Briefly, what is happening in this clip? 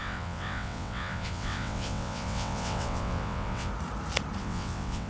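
A bird calling in a quick, evenly spaced series of about eight short calls.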